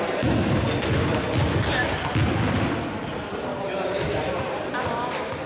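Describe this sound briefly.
Balls thudding and bouncing on a sports-hall floor many times over, echoing in the large hall, against a background of voices.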